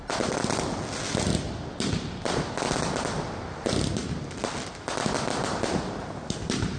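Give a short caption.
Aerial fireworks bursting overhead in a dense, unbroken series of bangs and crackles.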